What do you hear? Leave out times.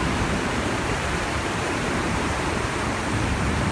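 Harajiri Falls, a wide 20-metre waterfall, and the churning rapids at its lip: a steady rushing of falling water.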